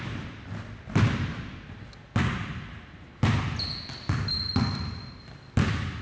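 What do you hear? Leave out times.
Basketball bouncing hard on a hardwood gym floor during one-on-one play: a steady run of sharp bounces with short echoing tails, mixed with many brief high squeaks of sneakers on the court.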